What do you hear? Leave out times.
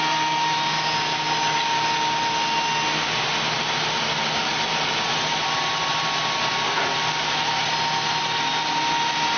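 CNC wood-shaping machine's spinning cutter milling a curved wooden leg, chipping away the wood: a steady machining noise with a constant whine running through it.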